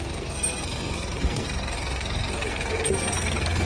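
Street background noise: a steady low engine rumble from passing motor traffic, with a single sharp click about one and a half seconds in.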